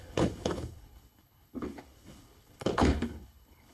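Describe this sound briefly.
Hollow thuds and knocks on the lid of a plastic waste water tank as parts are handled and set down on it: a few separate knocks.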